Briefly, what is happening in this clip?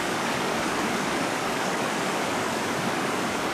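Shallow stream babbling over rocks: a steady, even rush of running water.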